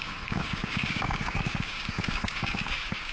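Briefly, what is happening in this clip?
A bicycle clattering over a rough gravel forest track, with irregular knocks and rattles over a steady tyre and wind hiss.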